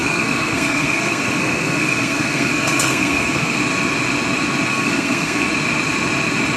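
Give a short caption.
A steady hum and hiss with some faint tones throughout.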